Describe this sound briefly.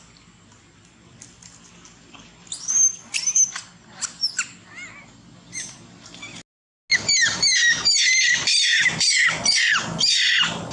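Long-tailed macaque screaming in distress: a few shrill squeals.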